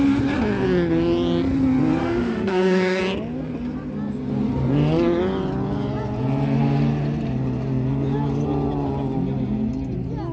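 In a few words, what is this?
race car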